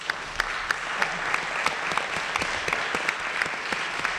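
Audience applauding steadily, many people clapping together.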